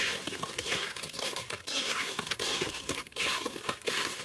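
Sugar-coated fried glutinous rice balls (bánh cam) tossed with chopsticks and a silicone spatula in a metal wok: their hard, crisp shells and the dried white sugar crust scrape and clatter against the metal in repeated strokes. The sugar syrup has dried to a white coating.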